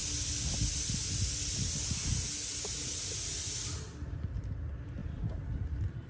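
A steady hiss that cuts off abruptly about four seconds in, over a low, uneven rumble.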